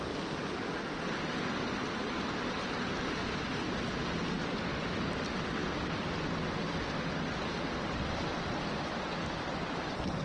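Steady rush of a fast river running over a rocky riffle.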